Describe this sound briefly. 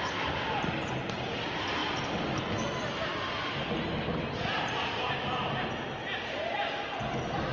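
Futsal game sounds on a hardwood gym court: the ball being kicked and bouncing on the floor, with players and spectators shouting, echoing in a large hall.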